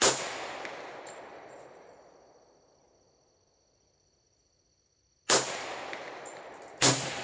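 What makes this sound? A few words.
gunshot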